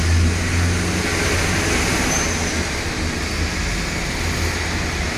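Steady low rumbling background noise with a faint hiss, like distant traffic or a running machine.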